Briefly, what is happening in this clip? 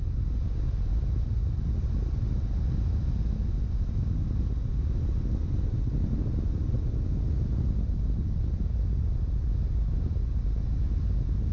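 BMW F700GS motorcycle cruising at a steady speed: a continuous low rumble of its parallel-twin engine mixed with wind and road noise, with no revving or gear changes.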